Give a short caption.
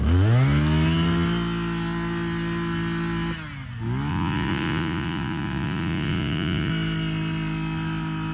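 Mitsubishi TL261 26cc two-stroke brush cutter engine revving quickly up to high speed and held there.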